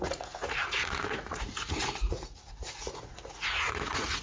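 Paper pages of a hardcover picture book being turned by hand, rustling and sliding about a second in and again near the end.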